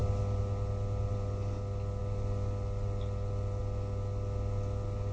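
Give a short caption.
Steady electrical hum made of several constant tones, with no distinct event.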